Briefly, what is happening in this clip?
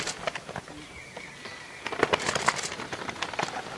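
Large ceremonial flags being swung and swept, the flag cloth flapping and snapping in sharp cracks that come in three spells.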